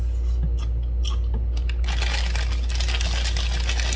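Paper burger wrapper being unwrapped and crinkled, a dense rustling and crackling that starts about two seconds in, after a few soft clicks.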